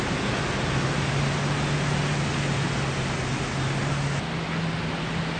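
Surf breaking and washing onto a sandy beach: a steady rushing noise, with a low steady drone underneath that shifts a little higher about four seconds in.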